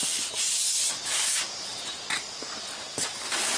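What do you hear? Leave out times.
Several short bursts of rubbing and scuffing, with a few light clicks in between.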